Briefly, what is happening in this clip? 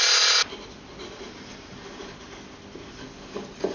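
AEG portable belt sander running on its side as a bench sander, grinding the edge of a wooden disc as it is turned against the belt on a pivot jig.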